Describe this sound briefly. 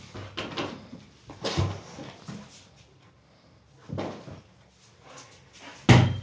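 A large dog playing rough with a ball on a hard floor: a few short whines and barks, and four dull thumps spread through the play.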